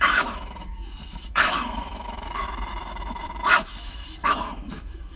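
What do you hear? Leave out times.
Two Shiba Inu-type dogs squabbling: four sharp barks, with steady growling between them.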